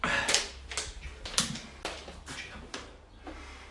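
A plastic water bottle being handled and opened: an irregular run of sharp clicks and crackles, the loudest near the start and about one and a half seconds in.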